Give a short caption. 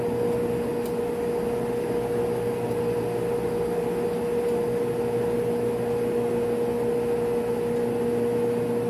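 Steady drone of running machinery and ventilation in a ship's machinery space, with a constant mid-pitched hum over an even rushing noise.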